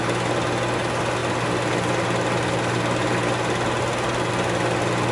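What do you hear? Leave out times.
Film projector running: a steady mechanical whirr of the motor and film transport over a constant low hum.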